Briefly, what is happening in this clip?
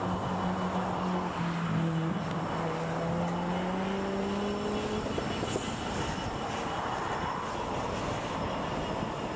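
Freightliner Class 66 diesel-electric locomotive passing at speed under power, its two-stroke V12 diesel engine running, with the wheels of a train of empty open box wagons rolling behind.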